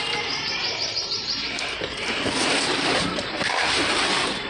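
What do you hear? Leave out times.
Small birds chirping faintly.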